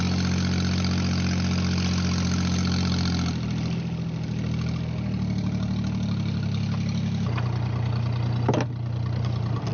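Small boat engine running steadily, then throttled back about three seconds in to a lower, slower note, easing down again later and dropping off just before the end.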